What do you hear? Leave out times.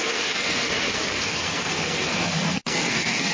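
OO gauge model locomotives running on the track: a steady whir and rumble from their small electric motors and wheels on the rails, swelling and fading as trains pass.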